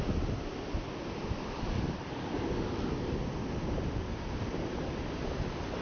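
Ocean surf breaking and rushing, with wind buffeting the microphone: a steady wash of noise.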